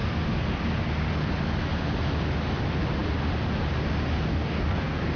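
Cockpit noise of an American Champion Super Decathlon: its four-cylinder Lycoming engine and propeller droning steadily, under a constant rush of air noise.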